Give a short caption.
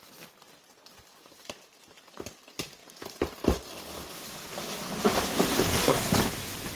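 Footsteps crunching on dry, fallen banana leaves.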